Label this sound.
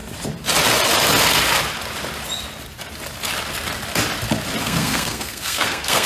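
packing paper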